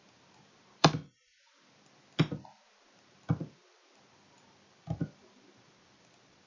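Computer mouse button clicking four times, a second or so apart, the first the loudest and the last a quick double click.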